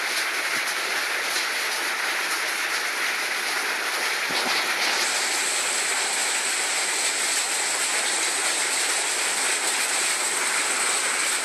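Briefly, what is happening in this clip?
Heavy rain falling steadily on roofs and paving: a loud, even hiss.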